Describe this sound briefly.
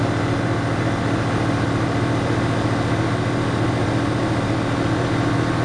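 Ultralight aircraft's engine and propeller running steadily, heard from inside the cockpit.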